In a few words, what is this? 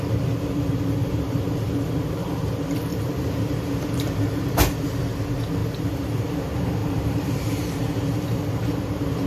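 hum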